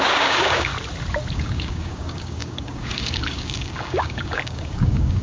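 Cast net slapping down flat onto shallow water with one broad splash right at the start, fading in under a second, followed by faint trickling and drips.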